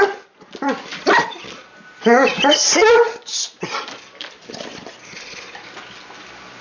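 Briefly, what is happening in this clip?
A large brindle dog making short, wavering vocal sounds: dog 'talking' to beg for treats.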